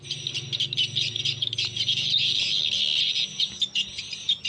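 Recorded young edible-nest swiftlet calls, the 'tarik senja' lure track, played through horn tweeters of a swiftlet-house amplifier: a dense, continuous high-pitched chirping and twittering.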